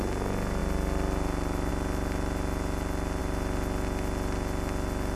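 Steady low hum with many overtones and a thin high whine above it, unchanging throughout.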